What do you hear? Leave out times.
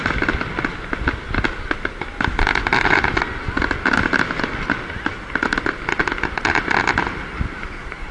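Fireworks display: aerial shells bursting overhead, with many sharp bangs and crackles coming in quick, irregular succession.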